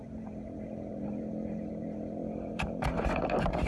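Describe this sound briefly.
A small engine running at a steady pitch and growing louder, as if drawing near.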